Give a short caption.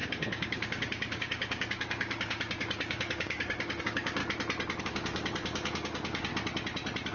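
A wooden fishing boat's engine running steadily under way, with a fast, even chugging pulse.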